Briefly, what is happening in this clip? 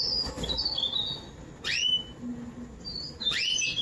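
American Singer canary singing in short phrases of quick upward-sweeping whistles and chirps, about five phrases with brief pauses between them.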